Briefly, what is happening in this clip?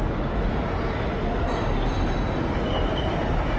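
Budd R32 subway train arriving at the station: a steady rumble of steel wheels on the rails grows louder as it approaches.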